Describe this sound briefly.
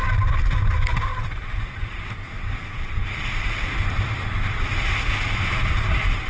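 Wind buffeting a helmet camera's microphone on a fast downhill mountain bike descent, with the rattle of the bike and tyres over the rough dirt track and a few sharp knocks from bumps.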